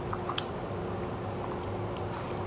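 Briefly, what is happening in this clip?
Cracked stone crab claw shells being picked apart by hand while eating, giving a few sharp shell clicks and cracks.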